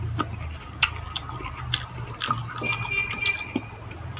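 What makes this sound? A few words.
chewing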